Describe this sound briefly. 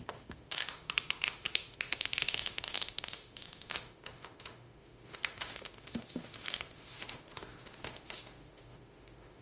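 Plastic wrap being torn and crinkled off a smartphone box.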